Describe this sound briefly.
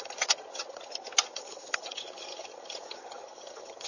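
Paper templates and small wood pieces being handled on a workbench: light rustling with scattered sharp clicks and ticks, coming in irregular clusters.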